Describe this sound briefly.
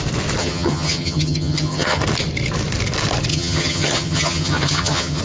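Tape-wrapped plastic parcel being cut open with a snap-off utility knife: irregular crinkling and crackling of the plastic and packing tape.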